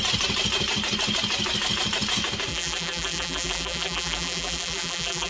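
Juki industrial sewing machine running steadily to stitch a long basting seam, with a fast, even rhythm of needle strokes and a faint high motor whine.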